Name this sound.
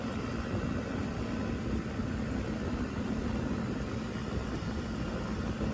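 aircraft engine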